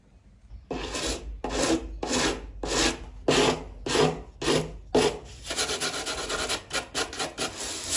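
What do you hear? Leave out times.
Sandpaper rubbed by hand over the cured resin and fiberglass of a surfboard rail near the fin box, in back-and-forth strokes.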